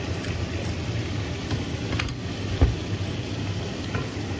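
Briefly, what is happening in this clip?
Chicken pieces and chopped onion sizzling steadily in a non-stick frying pan, stirred with a wooden spoon.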